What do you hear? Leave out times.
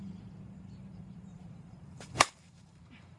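Avarice G2 softball bat hitting a softball off a batting tee.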